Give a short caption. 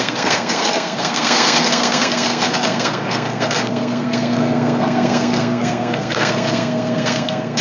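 Shopping cart rolling along a store floor.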